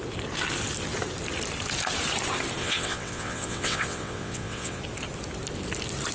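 Bare hands digging and squeezing through wet, sticky mud, making irregular squelches and wet smacks, the loudest a little over one and a half seconds in.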